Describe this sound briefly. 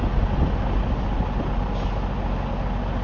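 Semi-truck diesel engine running steadily while the tractor-trailer is maneuvered into a parking spot.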